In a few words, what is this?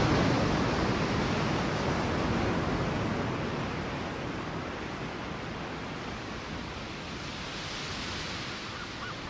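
ocean waves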